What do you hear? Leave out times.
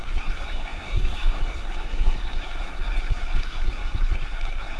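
Wind buffeting an action camera's microphone on a moving bicycle, a steady low rumble.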